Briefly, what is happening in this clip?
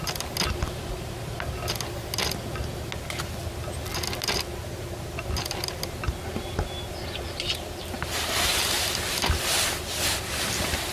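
Sharp-tailed grouse displaying on a lek: scattered sharp clicks and pops.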